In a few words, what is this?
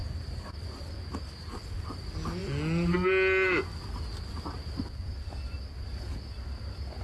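cow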